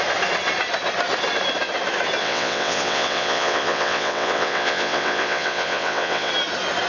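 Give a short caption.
Empty covered hopper cars of a freight train rolling past close by: a steady, loud rumble of steel wheels on rail with repeated clicking over the rail joints. Thin high squeals from the wheels slide up and down in pitch throughout.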